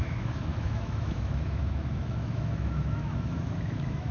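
Wind buffeting the microphone in a steady low rumble, over a wash of rain on a flooded street.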